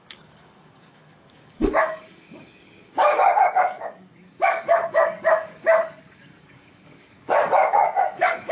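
A thump about one and a half seconds in, then a pug barking in three runs of quick, sharp barks, about four a second.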